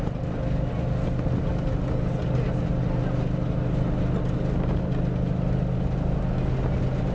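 MSRTC bus's diesel engine running at a steady cruising speed, heard from inside the cabin as a steady hum over road and wind noise.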